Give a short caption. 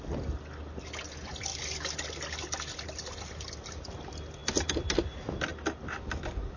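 Water trickling and splashing into a bucket of soaking vegetable scraps.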